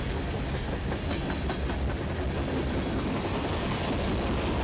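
CSX freight train's cars rolling past close by: steel wheels on the rails make a loud, steady rumble, with clicks as the wheels pass over the rail joints.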